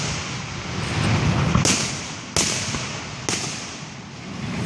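Aerial firework shells bursting: three sharp bangs, under a second apart, around the middle, over a low rumble.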